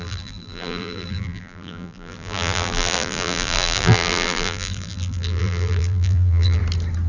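Soft rustling and crinkling from hands handling fishing hooks and line close to the microphone, swelling about two and a half seconds in, over a low steady hum.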